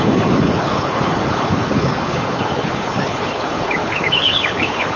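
Outdoor grassland ambience: a thin, steady, high insect buzz over steady low background noise, with faint high peeps about once a second. About four seconds in comes a quick run of short, falling bird chirps.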